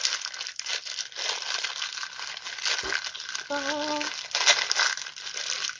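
Clear plastic bag crinkling as it is handled in the hands.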